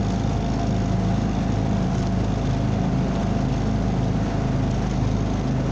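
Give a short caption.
Small outboard motor of an aluminium jon boat running steadily at low speed.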